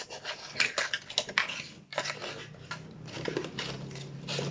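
Cardboard scraping and crinkling in irregular bursts as a painted cardboard tissue-roll tube is pushed and twisted into the round hole of a cardboard box. A low steady hum comes in about halfway through.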